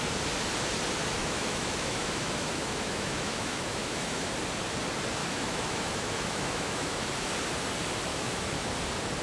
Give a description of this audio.
Sound of the waves, Very hot weather, Zoom H6+ Rode NT4